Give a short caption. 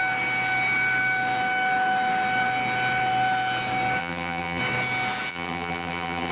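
Six-spindle four-sided wood moulder running under load. Its high-speed cutterheads give a steady whine of several tones over the rushing noise of a wooden board being planed and profiled as the feed rollers drive it through.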